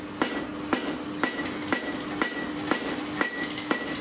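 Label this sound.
hammer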